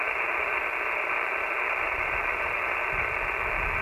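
Steady hiss of 20-meter band noise from an Icom IC-7300 HF transceiver's speaker in single-sideband receive, with no readable signal: a weak station calling back has dropped into the noise. A low rumble comes in about halfway.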